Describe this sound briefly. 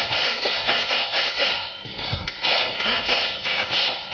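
Small hand file rasping back and forth over a small metal part held in the hand.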